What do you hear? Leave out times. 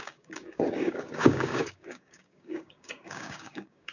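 Biting and chewing frozen ice mixed with cornstarch: a run of short, crisp crunches.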